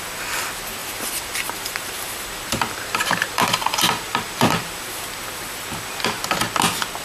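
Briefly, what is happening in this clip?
Plastic clicks and taps as an HTC Sensation XE phone is handled and slotted into its KiDiGi desktop cradle dock, coming in several irregular clusters.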